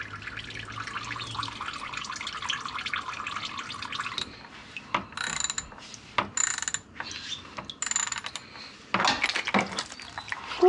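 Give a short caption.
Engine oil dripping into a drain pan, with scattered clinks of tools.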